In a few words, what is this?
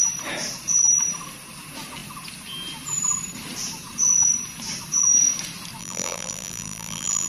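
bird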